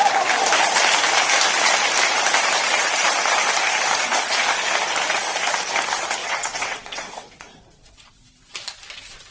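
Audience applause starting as the scene opens and fading away about six and a half to seven and a half seconds in.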